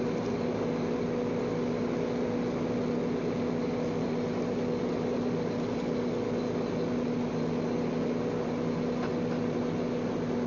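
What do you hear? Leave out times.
Fire engine's engine and pump running steadily at pressure to supply the hose line: a constant, loud engine drone with a steady hum and a hiss beneath it.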